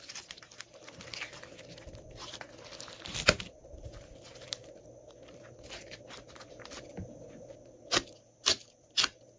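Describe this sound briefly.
Glossy slime being squeezed, folded and stretched by hand, giving sticky crackles and sharp air-bubble pops.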